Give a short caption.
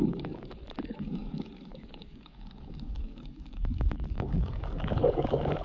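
Muffled underwater sound heard through a GoPro's waterproof housing: irregular low rumbles and gurgling as water moves around the submerged camera.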